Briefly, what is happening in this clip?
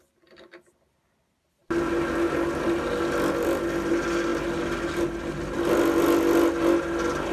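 A few faint handling clicks.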